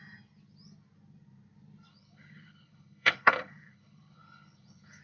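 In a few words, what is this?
pliers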